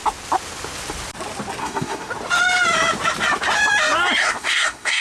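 Chickens squawking and clucking in alarm as a bird is chased in its run: a long squawk about two and a half seconds in, then a quick run of short, sharp calls.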